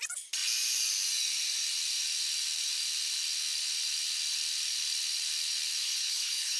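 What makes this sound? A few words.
milling machine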